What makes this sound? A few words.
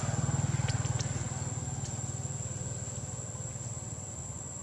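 engine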